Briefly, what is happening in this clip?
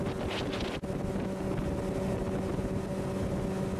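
A motorboat's engine running at a steady speed as the boat moves across the water.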